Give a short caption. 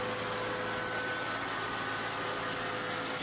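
Neato Botvac D7 robot vacuum running: a steady whir from its motor.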